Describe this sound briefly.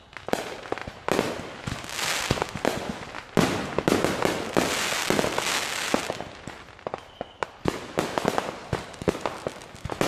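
Fireworks going off at many spots at once: a near-continuous run of sharp bangs and pops at irregular intervals, with crackling and hissing between them.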